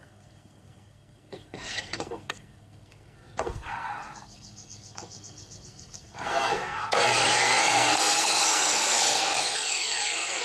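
A few knocks as a plastic composite trim board is set on a Kobalt 10-inch compound miter saw. Then, about six and a half seconds in, the saw's motor starts with a sharp onset and the blade cuts through the board, loud and steady, its pitch falling near the end.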